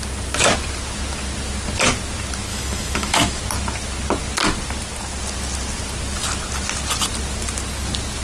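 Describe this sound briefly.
Clear slime mixed with shredded foam pumpkin squishy being stretched, folded and pressed by hand.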